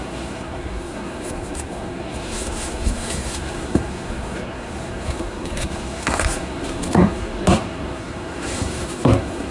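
Sharp handling clicks and light knocks of the DeWalt DCH273 rotary hammer's chuck parts as they are fitted onto the spindle by hand, about five in all, most of them in the second half.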